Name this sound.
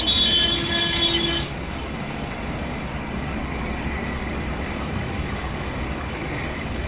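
vehicle horn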